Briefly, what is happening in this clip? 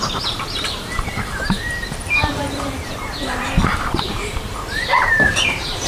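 Small birds chirping and singing on and off.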